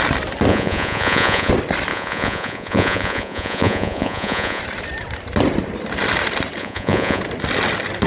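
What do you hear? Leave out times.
Fireworks display: aerial shells bursting in a rapid, irregular series of sharp bangs, one after another with short gaps.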